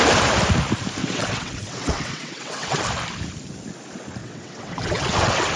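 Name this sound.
waves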